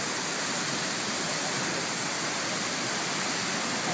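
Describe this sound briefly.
Tall waterfall plunging into a pool: a steady, unbroken rush of falling water.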